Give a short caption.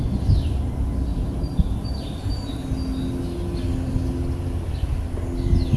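Small birds chirping and calling in short, high notes over a low outdoor rumble.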